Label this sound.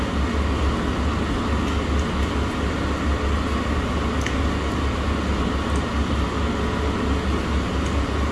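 machine hum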